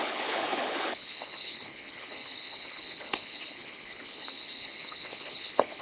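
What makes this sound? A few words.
rain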